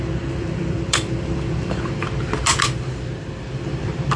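Sharp plastic clicks from handling a Tokyo Marui HK USP spring airsoft pistol as its magazine is pulled from the grip: a single click about a second in, a quick double click a little later, and a few more near the end, over a steady low hum.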